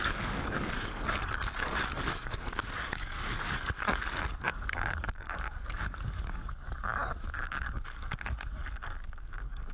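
Whitewater rapids churning and crashing over an inflatable raft, with waves splashing onto a low-mounted action camera that at moments dips under the water. The loud, continuous rush is broken by many short splashes.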